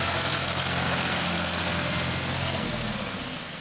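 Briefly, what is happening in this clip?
Diesel farm tractor engine running steadily as it pulls a rotary tiller through a flooded, muddy paddy field.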